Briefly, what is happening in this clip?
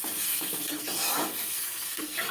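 Sliced potatoes, onion, tomato and drumstick pieces sizzling in hot oil in a pan while a metal spatula stirs and scrapes them, in many irregular strokes over a steady hiss.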